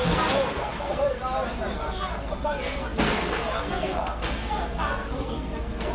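Several people talking over one another in busy workplace chatter, with a steady low hum underneath and a short rush of noise about three seconds in.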